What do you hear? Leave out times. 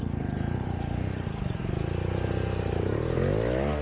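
Vintage trials motorcycle engine running with the throttle repeatedly opened and closed, revs rising and falling.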